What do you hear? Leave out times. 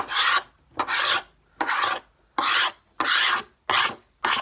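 A coin scratching the latex coating off a scratchcard.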